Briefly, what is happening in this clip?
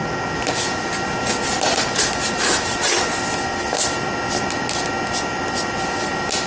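Wood burning in a BioLite CampStove, crackling and popping irregularly, over the steady whine of the stove's built-in fan blowing air into the fire.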